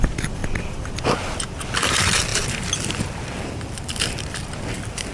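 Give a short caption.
Fingers scraping and brushing loose gravelly soil.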